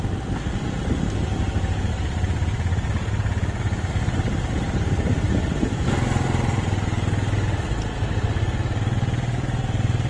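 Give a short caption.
Small motorbike engines running steadily at riding pace, with a continuous low engine hum and road noise.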